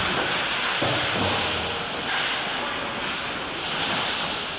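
Ice hockey skate blades scraping and carving the rink ice during play, a steady hiss that swells and fades, with a couple of dull thuds about half a second in.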